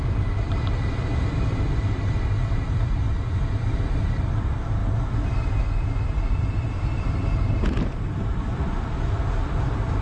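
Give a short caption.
Steady road-traffic noise from passing cars, with a heavy wind rumble on the microphone of a moving bicycle.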